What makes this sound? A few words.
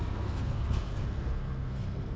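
street traffic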